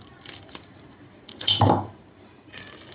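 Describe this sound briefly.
Steel spoon scraping soft bael fruit pulp into a bowl.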